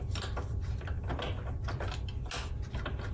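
Irregular light metallic clicks and taps as a stainless nut and backing plate are handled and the nut is threaded by hand onto an eye bolt, over a steady low hum.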